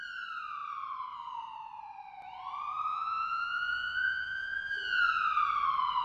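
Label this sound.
siren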